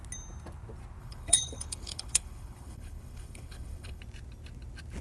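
Small metal clinks and ticks as a steel bolt is handled and hand-threaded into the alternator's mounting bracket; the loudest, a sharp ringing clink, comes about one and a half seconds in, with fainter ticks after.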